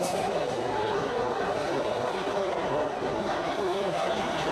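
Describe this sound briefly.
R160 subway train with Siemens propulsion pulling out of the station: the traction motors give a steady tone.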